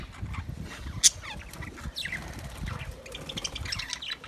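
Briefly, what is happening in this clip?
A flock of budgerigars chirping and chattering, short calls scattered throughout, over a low uneven rumble.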